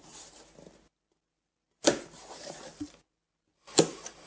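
Packing tape being peeled off a cardboard box and the flaps handled: scratchy rasps and rustles, with a sharp rip about two seconds in and another near the end, broken by spells of dead silence.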